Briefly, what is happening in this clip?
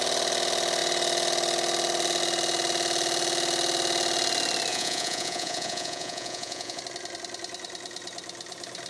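Jensen 25 model steam engine belt-driving a small DC generator, running fast with a steady whine.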